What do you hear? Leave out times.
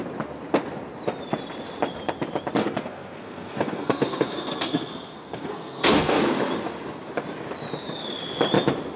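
Fireworks going off: scattered bangs and crackles.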